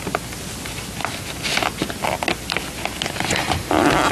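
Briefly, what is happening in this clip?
Hands fumbling with a wrapped present and plush toys close to the microphone: scattered scratchy rustles and light clicks as the child tries to get the present open.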